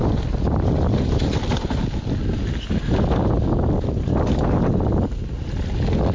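Wind buffeting the microphone during a fast mountain bike descent, over the rolling noise of tyres on a dirt trail strewn with dry leaves, with frequent small clicks and knocks from the bike over the bumps.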